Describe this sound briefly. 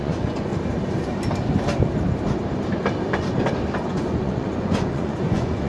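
Rajdhani Express passenger train running, a steady rumble with the wheels clattering over rail joints.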